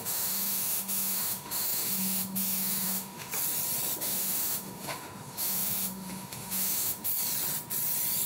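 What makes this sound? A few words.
spray can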